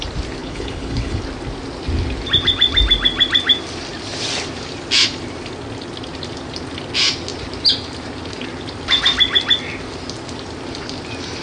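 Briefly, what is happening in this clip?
Wild birds singing and calling.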